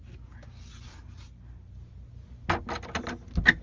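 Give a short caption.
Handling and rubbing noise: a phone and clothing rustling in the hand.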